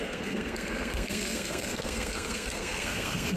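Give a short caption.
Electric skateboard's pneumatic off-road wheels rolling fast over a dirt trail.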